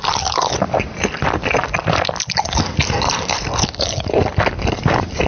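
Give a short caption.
Crisp fried food being bitten and chewed close to the microphones: a dense, irregular run of crunches and crackles.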